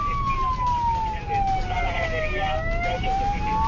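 Fire engine's wailing siren heard from inside the moving truck: the pitch starts high, falls slowly for about two and a half seconds, then rises again. A steady engine and road rumble runs underneath.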